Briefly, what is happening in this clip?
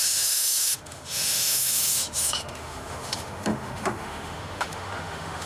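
Aerosol brake cleaner sprayed onto a rusty brake caliper.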